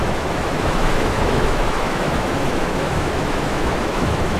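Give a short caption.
Steady rush of a shallow mountain stream running fast over rocks.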